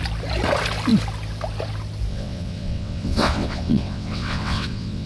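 Shallow muddy water sloshing and splashing around hands groping underwater, with a few sharp splashes, the loudest near the middle.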